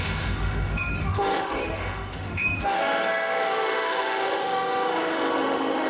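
Union Pacific diesel locomotive's air horn sounding one long, steady blast as the freight train comes past. It starts about one and a half seconds in and grows louder about a second later. Before the horn, the train's deep rumble dominates.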